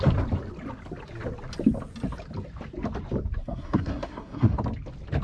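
Small open fibreglass boat rocking on the sea, with water slapping and knocking irregularly against the hull.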